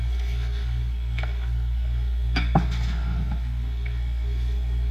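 A few sharp clinks, the loudest about three seconds in, as a spoon scoops sweet potato starch from a jar, over a steady low hum.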